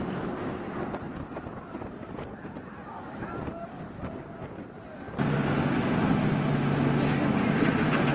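Arrow 4th Dimension roller coaster train rushing past on its track, a rumbling noise with wind on the microphone that fades as it moves away. About five and a half seconds in it cuts to a louder, steady low mechanical hum.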